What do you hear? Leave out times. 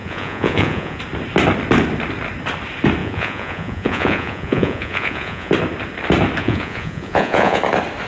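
Many fireworks going off at once.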